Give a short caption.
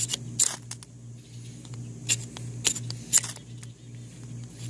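Knife spine scraping down a ferrocerium fire-starter rod to throw sparks into tinder.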